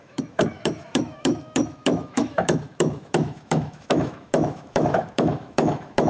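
Claw hammer striking the wooden hull of a boat under construction: a rapid, steady run of about twenty blows, roughly three a second, starting about half a second in.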